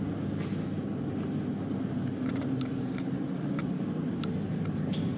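Steady low mechanical hum with a few light clicks and taps.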